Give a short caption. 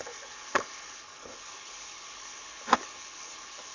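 Motor-driven Lego model fairground ride running, its mechanism giving irregular sharp clicks and knocks, three of them much louder than the rest, over a faint steady hiss.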